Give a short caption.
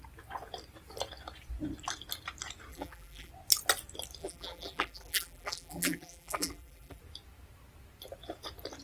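Close-miked chewing of leafy vegetable soup eaten by hand, with many small mouth clicks and smacks throughout.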